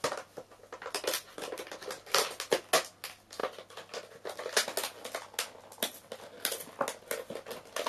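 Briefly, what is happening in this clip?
Plastic and cardboard toy packaging being torn and pulled open by hand, crinkling and crackling in irregular bursts.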